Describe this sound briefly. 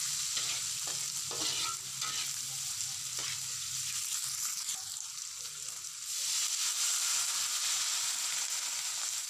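Anchovies, green chilies and tomato sizzling as they are stir-fried in a wok, a spatula scraping and knocking against the pan now and then.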